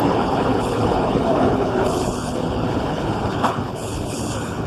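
R62A subway train pulling into the station and slowing to a stop, its running rumble fading. Several short air hisses come through, and there is a sharp clank about three and a half seconds in.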